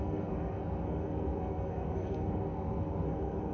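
90 class locomotive's diesel engine idling steadily, heard inside the cab.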